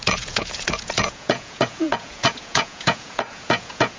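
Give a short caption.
Wooden pestle pounding dried spices and garlic in a mortar.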